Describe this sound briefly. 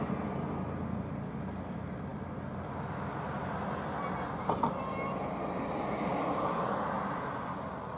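Street traffic passing close by: engines and tyre noise swell as vehicles go past, among them a pickup towing an open utility trailer and a sedan.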